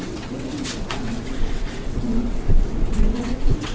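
Sparse, quiet opening of a jazz trio number: low double bass notes that slide in pitch, a few soft low thuds in the second half, and light ticks on the cymbals.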